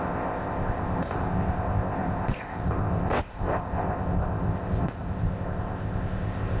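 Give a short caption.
Mass detonation of about 100 tons of disused artillery munitions. A low rumble starts.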